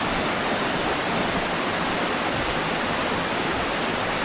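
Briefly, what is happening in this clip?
Rocky stream rushing noisily over stones, a steady, even rush of water.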